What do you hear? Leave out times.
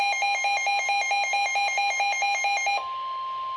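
Midland weather alert radio sounding its warning alarm: a rapid, shrill pulsing beep.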